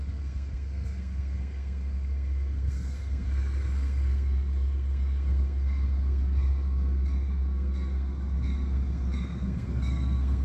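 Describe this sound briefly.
Long Island Rail Road DM30AC diesel locomotive 508 pulling into a station with its bilevel coaches.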